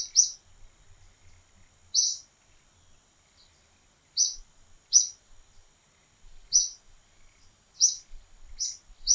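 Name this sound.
bird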